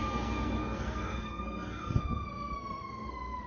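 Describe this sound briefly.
Fire engine's siren held on one steady high note.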